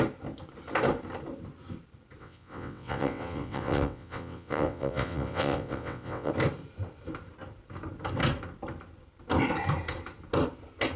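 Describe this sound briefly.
Screws being driven by hand with a screwdriver into the mounting plate of a soft-close lid stay on a wooden box lid: irregular clicks and knocks of the screwdriver and metal hardware against the wood, with a couple of short scraping stretches.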